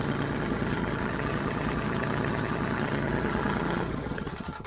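Kubota L2501 tractor's three-cylinder diesel engine running steadily. About four seconds in it is shut off, and its firing slows and dies away within about a second.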